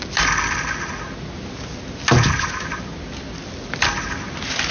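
Die-cast metal airplane bank handled by a gloved hand: three sharp knocks about two seconds apart, the first and last with a short metallic ring, the middle one duller and deeper.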